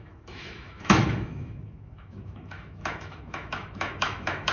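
Steel shed sliding door being worked in its track: one sharp metallic bang about a second in, then a quick run of clicks and rattles at about four or five a second.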